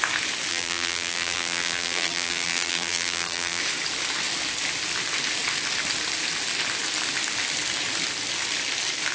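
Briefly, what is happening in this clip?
Heavy rain falling steadily: a dense, even hiss with scattered sharper drop hits.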